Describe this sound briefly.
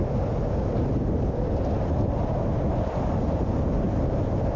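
A car driving along a road: steady engine, tyre and wind noise.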